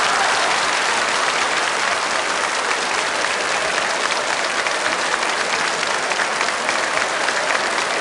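Studio audience applauding steadily, with laughter at the start that dies away over the first couple of seconds.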